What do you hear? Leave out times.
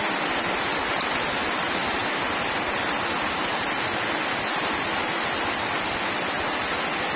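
Rain falling steadily on banana leaves and muddy, puddled ground, an even hiss that does not let up.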